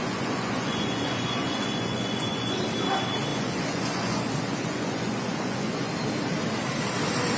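Steady road traffic noise, an even hiss and rumble with no single event standing out.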